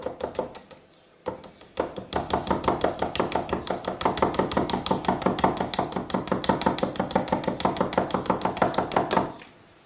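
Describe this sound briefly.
Stainless steel mesh sieve shaken over a plastic mixing bowl to sift flour.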